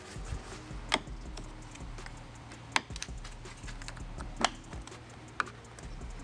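A small screwdriver working plastic fasteners under a car's front end: about six sharp, irregularly spaced clicks and taps over a low steady hum.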